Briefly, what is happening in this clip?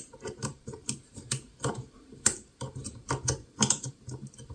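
A metal lock pick and tension wrench click and scrape inside the keyway of a CISA profile cylinder as a medium-depth hook works the pins: single-pin picking.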